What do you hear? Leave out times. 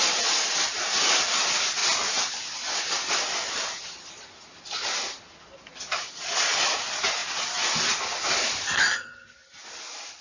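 Plastic trash bag rustling and crinkling in three long stretches of noise.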